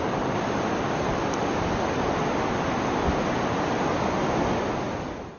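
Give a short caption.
Steady, even rush of sea surf mixed with wind on the beach.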